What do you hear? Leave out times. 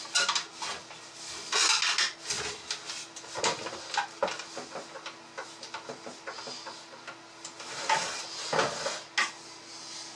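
Wooden chair legs being handled and fitted into an old bentwood chair's seat frame: irregular wooden knocks and clacks with a few short scraping rubs.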